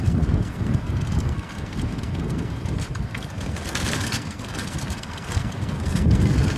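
Wind buffeting the microphone over a steady rumble of fast travel along a gravel road behind a team of three harnessed dogs.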